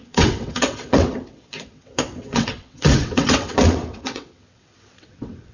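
A 12-gauge shotgun shell hull being crimped: a run of sharp mechanical clicks and clunks, about nine in the first four and a half seconds, then it stops.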